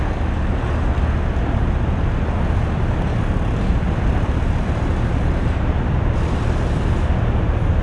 Britzer Verbindungs-Kanal, Baumschulenweg, Berlin - ship passing, engine drone
canal (Britzer Verbindungskanal), cargo ship passing, engine drone, waves
(SD702, Audio Technica BP4025)
Berlin, Germany, 17 August